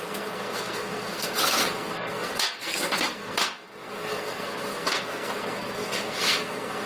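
Several sharp metallic clacks and knocks as a magnetic welding square is placed and snapped against steel on a metal workbench, over a steady low hum.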